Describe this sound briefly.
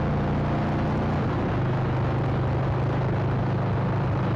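Car driving at highway speed, heard from inside the cabin: a loud, steady drone of engine hum and road noise.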